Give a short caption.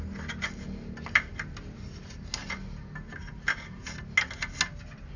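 Irregular light clicks and taps of a small tool against the car's front suspension parts as grease is worked onto the stabilizer link area, over a faint low hum.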